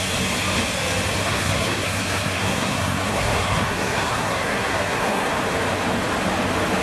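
Class 55 Deltic diesel locomotive rolling slowly into the platform with its train, its Napier Deltic engines running with a steady hum, over a continuous hiss of steam from a steam locomotive standing alongside.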